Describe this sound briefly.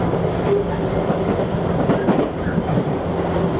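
Tobu 8000 series electric train running at steady speed. The traction motors and gears give a steady hum under the running noise, and the wheels click over rail joints from time to time.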